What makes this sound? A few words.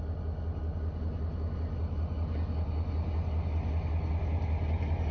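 freight train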